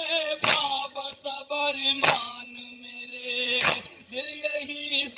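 Male voices chanting a nauha (Urdu mourning lament) in unison, with sharp beats of matam, open-hand chest-beating, landing together about every second and a half in time with the chant.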